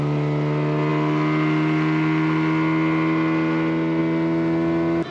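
Boat outboard motor running under way at a steady, even pitch, loud and close, then dropping away abruptly about five seconds in.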